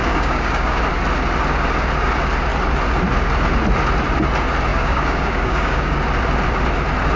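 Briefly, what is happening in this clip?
Car driving through heavy rain: a steady hiss of rain and wet-road tyre noise over a low rumble.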